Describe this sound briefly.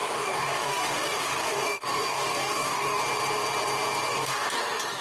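Electric stand mixer with a wire whisk attachment whipping a creamy batter in a stainless steel bowl.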